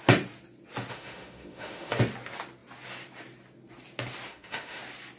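Sticky yeast dough being kneaded by hand in a plastic bowl: a handful of short, dull thumps at uneven intervals as the dough is pushed and pressed against the bowl, the loudest near the start and about two seconds in.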